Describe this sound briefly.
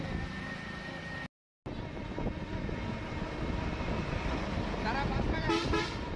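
Road traffic heard from an open vehicle moving along a road: steady road and engine noise.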